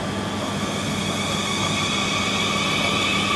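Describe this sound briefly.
South Western Railway electric multiple unit moving past: its traction motors whine in several steady tones over the rumble of wheels on rail, growing gradually louder.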